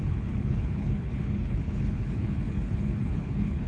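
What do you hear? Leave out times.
Steady in-cabin rumble of a Boeing 737-900ER on final approach, heard from a window seat over the wing, with a steady hum from its CFM56-7B turbofans running underneath.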